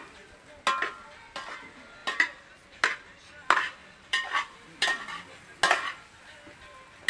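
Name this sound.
spoon in pot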